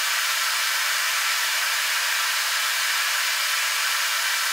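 Propane forge burning with a steady, even hiss and no low rumble, while a blade heats inside it.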